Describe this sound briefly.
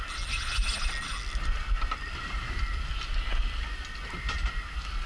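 Shimano Twin Power SW 12000XG spinning reel running under the load of a hooked yellowtail kingfish, a steady mechanical whir with clicking, over the low rumble of wind on the microphone.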